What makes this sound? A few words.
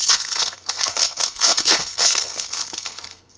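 foil wrapper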